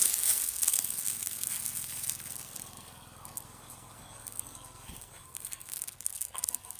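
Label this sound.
chicken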